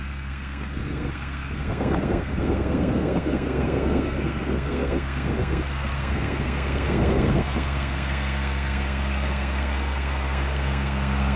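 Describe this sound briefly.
Fendt tractor's diesel engine running steadily while pulling a rotary hay rake through cut hay.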